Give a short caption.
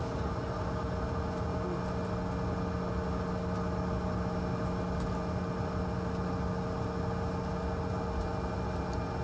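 Cabin noise of a Bombardier CRJ1000 taxiing, heard from a seat over the wing: its rear-mounted General Electric CF34 turbofans at idle give a steady hum of several even tones over a low rumble.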